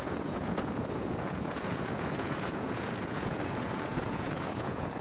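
Wind buffeting the microphone over the wash of small breaking surf waves, a steady loud rumbling rush.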